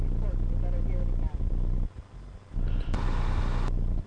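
Steady low hum and rumble of an open webinar audio line, which dips sharply for about half a second just after two seconds in.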